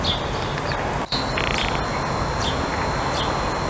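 Small birds chirping over steady outdoor background noise: a short, high chirp repeats about every three quarters of a second, with a quick rattling trill near the second second.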